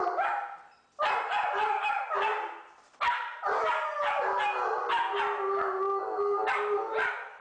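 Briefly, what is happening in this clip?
A large dog howling in long notes that slide slowly downward in pitch, overlapping one another, with many short sharp barks and yips mixed in throughout.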